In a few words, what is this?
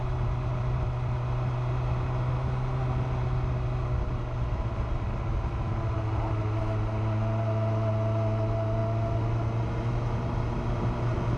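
motorcycle engine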